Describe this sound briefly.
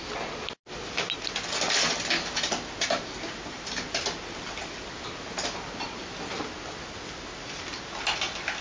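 Pet rats nosing and scrabbling at a cardboard egg box: scattered light clicks, taps and brief rustles of cardboard.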